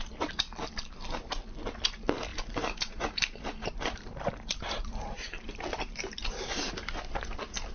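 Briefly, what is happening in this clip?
Close-miked wet chewing and lip smacking of soft, chewy sauce-coated rolls: a dense, irregular stream of sticky clicks.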